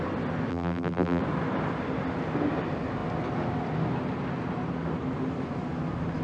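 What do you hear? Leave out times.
Hydraulic excavators' diesel engines running steadily.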